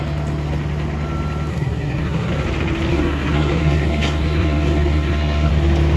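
A heavy work vehicle's engine running steadily and slowly growing louder, with a backup alarm beeping about once a second as it reverses.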